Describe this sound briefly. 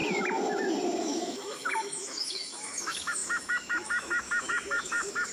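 Forest birds calling: scattered short chirps.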